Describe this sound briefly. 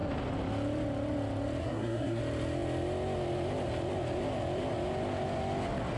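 Onboard sound of a 602 Sportsman dirt car's crate V8 under racing throttle, heard from inside the cockpit, its note shifting up and down with the throttle through the laps.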